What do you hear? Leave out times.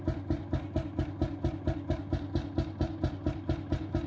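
Krimo late-1930s single-cylinder 21.9-litre hot-bulb oil engine running steadily with an even, rapid exhaust beat.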